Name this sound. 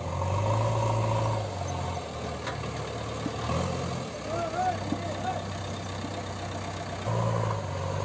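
backhoe loader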